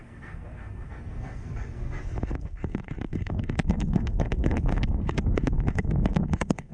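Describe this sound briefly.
Wire-haired fox terrier panting right at a harness-mounted action camera.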